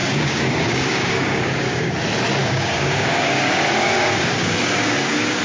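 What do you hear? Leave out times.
Several demolition derby trucks' engines revving hard at once, their pitch rising and falling again and again over a dense, loud background of engine and arena noise as the trucks push and ram each other.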